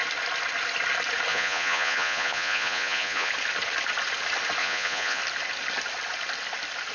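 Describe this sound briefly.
Water pouring from a spa's spillover into a swimming pool.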